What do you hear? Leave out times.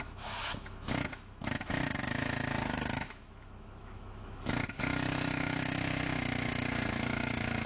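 Pneumatic air hammer working on a transmission countershaft bearing. It goes in several short bursts.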